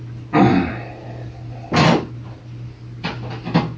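A plastic Dyson tower fan being handled and stood upright on the floor: one sharp knock about halfway through, then two lighter knocks near the end.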